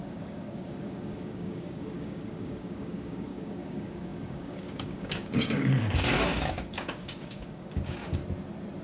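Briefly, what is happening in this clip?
Handling noise at a sculpting bench: scattered small clicks and clatters of tools and the metal armature stand.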